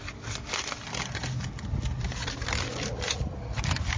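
Rustling, scraping and small clicks of hands handling brake parts and pads, with a low rumble of handling noise.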